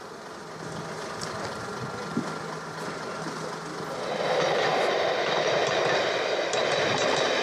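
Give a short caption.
First-generation diesel multiple unit running on the rails.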